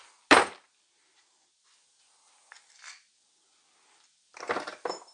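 Metal tools and engine parts clattering as they are set down on a workbench: one loud clank about half a second in, then a few light clinks and a short burst of rattling with a brief metallic ring near the end.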